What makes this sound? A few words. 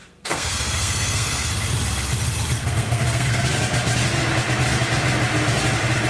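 snowmobile engine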